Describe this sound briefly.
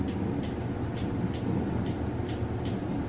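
Food deep-frying in the wire baskets of a commercial deep fryer: the oil bubbles and crackles, over a steady low kitchen hum.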